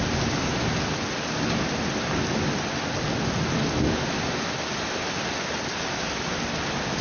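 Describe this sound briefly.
Heavy downpour hissing steadily.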